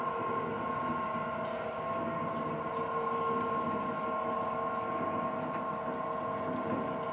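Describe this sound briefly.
Four-bolt screw oil expeller running, driven by its electric motor: a steady mechanical drone with several held tones over a grinding noise.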